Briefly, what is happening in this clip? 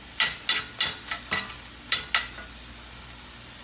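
A utensil clinking against a bowl as pancake batter is stirred.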